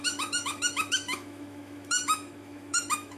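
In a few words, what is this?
squeaky toy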